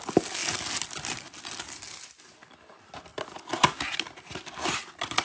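Plastic shrink wrap crinkling and tearing as a trading-card blaster box is unwrapped. Near the end comes a run of sharp crackles and clicks as the cardboard box is opened and handled.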